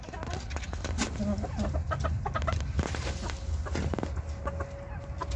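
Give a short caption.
Chickens clucking softly in a flock, short calls scattered through.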